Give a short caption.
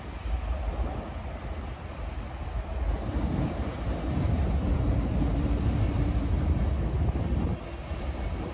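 Union Pacific freight train of hopper cars rolling past, a steady low rumble of steel wheels on rail.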